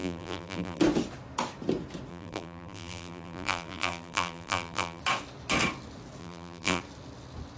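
Metal ladle scraping and clanking against a 50 cm wok while stir-frying pork and greens, with a quick run of ringing clanks about three and a half to five and a half seconds in and two more single clanks near the end.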